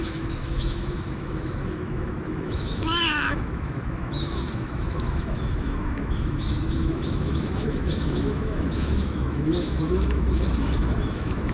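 Small birds chirping in short, high notes again and again, with one louder, harsher animal call about three seconds in, over a low rumble on the microphone.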